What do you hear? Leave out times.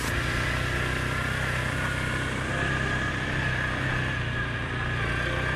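Suzuki KingQuad 750AXi ATV's single-cylinder engine running steadily under way on a dirt trail, with a steady high whine over the low engine note.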